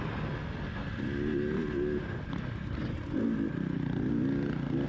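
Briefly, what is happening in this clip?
Enduro dirt bike engine, heard from on the bike, revving up and falling back over and over as the throttle is worked, with no pause.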